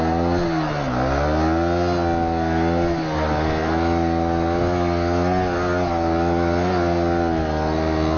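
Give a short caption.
Yamaha R15 V3's single-cylinder engine running at a steady pace while riding.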